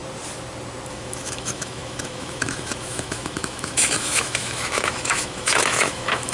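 Magazine page being handled and turned by hand: a few soft paper rustles, then louder rustling and flapping of the page from about four seconds in as it is lifted and flipped over.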